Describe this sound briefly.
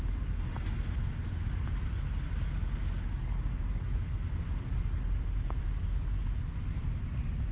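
Steady low rumble of idling semi-truck diesel engines across a truck-stop lot, with a few faint crunches of footsteps in snow.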